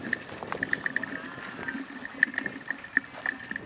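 Bicycles riding along a dirt forest track, heard close up from one of the riders: a steady rumble of tyres and frame with irregular light rattling clicks.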